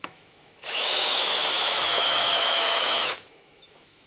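Cordless drill boring a split-point metal twist drill bit into cast iron held in a vice: a steady high whine from about a second in, running for about two and a half seconds and stopping abruptly. A couple of short clicks come just before it starts.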